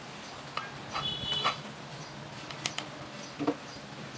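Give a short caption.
Soft, scattered taps and clicks from hands rolling and pressing dough on a wooden board, a few ticks spread through the stretch, over a faint steady hum.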